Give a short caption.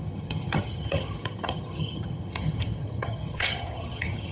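Light clicks and taps from a thin clear plastic panel being handled and fitted against a small wooden box, about ten sharp clicks at uneven intervals.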